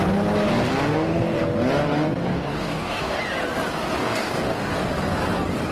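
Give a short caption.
Racing banger engines being driven hard around a track, revs repeatedly rising and falling as the cars accelerate and brake into the bends.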